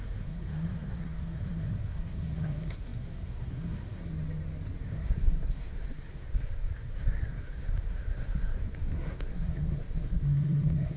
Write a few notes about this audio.
sitting with binaural mics on a hill top looking at the village, a little of moving around